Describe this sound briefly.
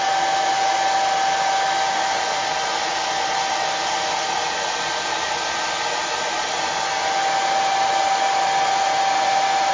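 Handheld hair dryer switched on with a click, its motor whine rising quickly to a steady pitch over an even rush of air. It runs for nearly half a minute, swelling and easing slightly as it is moved over the piece.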